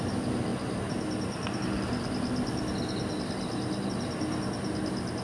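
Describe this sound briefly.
Night insects chirping in repeated short, high, pulsing trills over a steady rushing background noise.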